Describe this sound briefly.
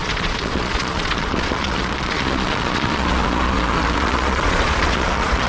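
Bicycle tyres rolling over a gritted asphalt path: a steady rushing noise full of small crackles from the grit, with wind rumbling on the microphone.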